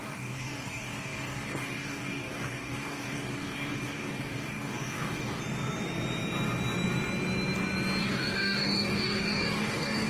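Eurocopter EC120 Colibri's turboshaft engine spooling up on the ground, heard from inside the cabin: a steady turbine whine whose tones slowly rise in pitch as the sound grows louder.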